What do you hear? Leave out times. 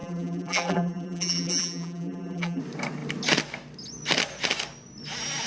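A few metal clicks and clinks of a wrench on the stud nuts.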